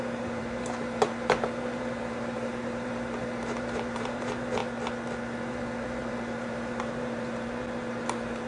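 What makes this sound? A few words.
computer mouse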